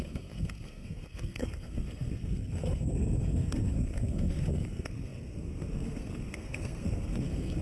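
Wind buffeting the helmet-camera microphone over the rumble of a mountain bike's tyres on a rocky dirt trail, with scattered sharp clicks and rattles from the bike as it goes over rocks and bumps.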